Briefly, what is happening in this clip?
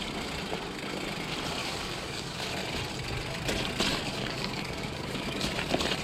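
Mountain bike being ridden along a dirt trail.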